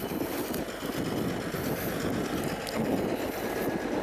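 CAT Challenger MT865C rubber-tracked tractor working under load, pulling a Väderstad TopDown 900 cultivator whose discs and tines cut through the stubble soil. Together they make a steady mechanical noise.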